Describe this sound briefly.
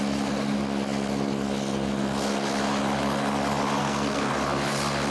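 Saab 340B's twin General Electric CT7 turboprop engines running on the ground, a loud, steady propeller drone with several held tones.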